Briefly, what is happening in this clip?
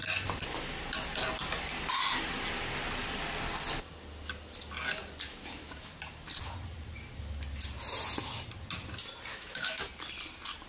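Chopsticks and a metal spoon clinking against a glass bowl while stirring noodle soup: scattered light clinks.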